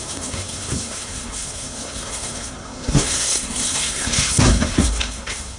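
Husky puppy's paws knocking and scrabbling against a wooden window frame and glass. There is a rustling stretch, then one sharp knock a little past halfway and a smaller knock just after.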